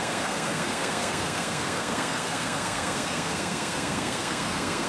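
Whitewater river rapid rushing, a steady loud churning of water.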